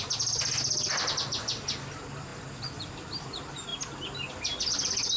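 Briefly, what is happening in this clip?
A kinoi leafbird singing in rapid bursts.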